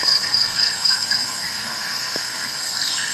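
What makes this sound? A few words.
multi-tool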